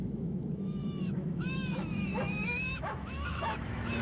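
A steady low rush, like wind, under a run of short, high, arching animal-like calls. The first call comes about a second in, and several more follow, some overlapping.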